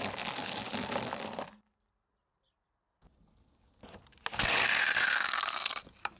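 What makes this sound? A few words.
breadsticks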